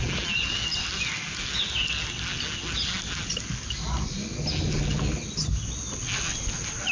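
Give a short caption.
A fishing rod and baitcasting reel handled in the hands: a few sharp clicks and knocks over a low, steady outdoor rumble.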